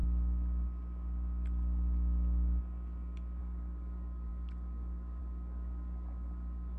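A steady low electrical hum with a faint high whine above it. It drops in level a little about two and a half seconds in, with a few faint clicks.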